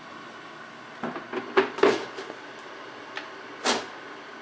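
Plastic knocks and rattles as the stacked trays of a PrintDry filament dryer are handled: a cluster of clatters about a second in, then one heavier thump near the end.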